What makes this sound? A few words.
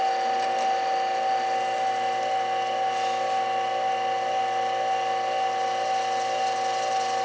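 drill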